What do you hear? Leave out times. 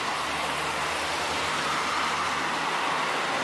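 Electric light rail trains running past beside a street, mixed with the hiss of rain and car tyres on the wet road. The sound is steady, with no sudden events.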